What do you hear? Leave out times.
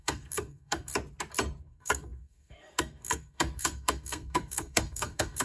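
Ratcheting wrench clicking in rapid, even strokes as it backs out a brake caliper bolt that was seized by rust and heat and has just broken loose.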